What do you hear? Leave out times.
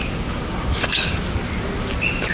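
Knife cutting raw pork on a wooden chopping board.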